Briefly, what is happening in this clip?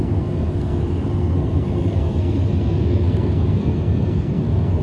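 Onboard blower dryers of a Ryko Monarch II touch-free rollover car wash running.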